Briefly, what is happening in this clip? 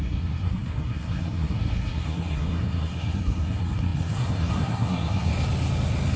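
Union Pacific diesel freight locomotives running, a steady low engine drone that grows gradually louder as they approach.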